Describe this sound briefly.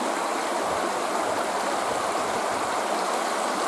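Steady sound of flowing water from the Große Ohe, a forest river.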